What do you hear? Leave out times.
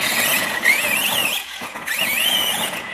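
Arrma Kraton 4S RC truck's brushless electric motor whining, its pitch sweeping up and down in short bursts as the throttle is worked, over the hiss of tyres on gravel.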